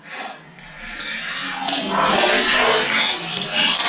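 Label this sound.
fish splashing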